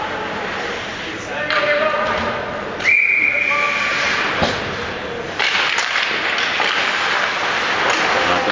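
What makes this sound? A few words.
whistle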